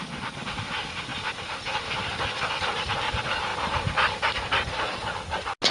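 A team of sled dogs running and panting as they pull a dog sled through deep powder snow, with a busy patter of quick, short sounds. Near the end the sound cuts out for a moment, and louder, sharper sounds follow.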